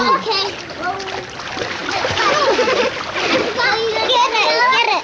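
Children's high voices calling and chattering over water splashing in a swimming pool, continuous throughout.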